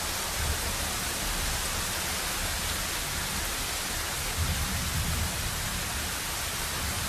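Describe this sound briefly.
Thunderstorm: steady heavy rain hissing.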